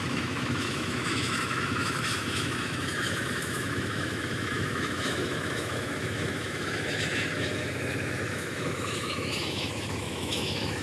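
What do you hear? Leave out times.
Single-cylinder diesel engine of a homemade walking-tractor mower running steadily under load while its drum cutter mows through tall grass.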